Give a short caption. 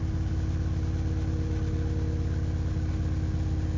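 Motorcycle engine running steadily at cruising speed on an open road.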